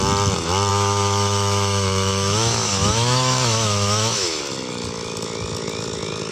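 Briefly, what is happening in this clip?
Small petrol engine of a pole saw (long-reach tree cutter) running at high revs as it cuts branches overhead.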